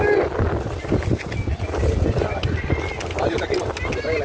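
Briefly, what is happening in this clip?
Indistinct voices and shouts of players and spectators across an open soccer field, over a low rumble of wind on the microphone.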